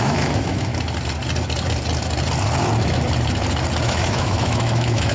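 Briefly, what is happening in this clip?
Large drag-racing car engine idling with a lumpy, uneven rumble, with a couple of brief rises in pitch as the throttle is blipped.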